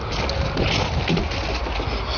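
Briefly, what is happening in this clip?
A few sharp clicks and knocks from a car's outside door handle and latch as a rear door of a junked Cadillac hearse is worked open, over a low steady rumble.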